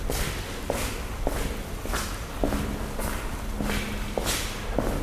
Lipce Reymontowskie, Polska - Tunnel under railway track lines ( binaural records)
Sounds from tunnel under railway track lines. The first part consists of the singing of two persons standing at two ends of the tunnel, the second part is a walk from beginning to end of tunnel